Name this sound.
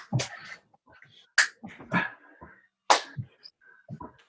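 push-ups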